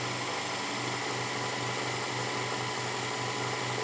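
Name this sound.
sewing machine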